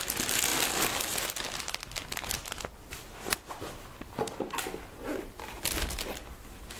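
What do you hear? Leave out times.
Packaging crinkling and rustling as a parcel is unpacked by hand.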